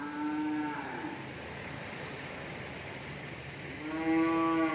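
Cattle mooing twice: a short call at the start, then a longer, louder one near the end, each rising and then falling in pitch.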